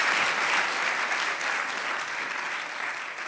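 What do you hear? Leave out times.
Audience applauding, slowly dying away.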